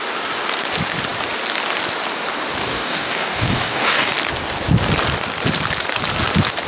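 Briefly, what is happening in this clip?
Steady rain falling, with many small drops pattering on rain gear and brush.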